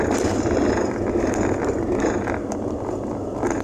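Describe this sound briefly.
Wheels rolling and rattling over a rough, rutted dirt road, with scattered sharp clicks and knocks as the ride jolts along.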